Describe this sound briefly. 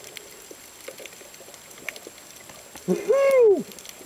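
Underwater sound picked up by a camera below the surface: a low watery rush that swells now and then, with scattered sharp clicks and crackles.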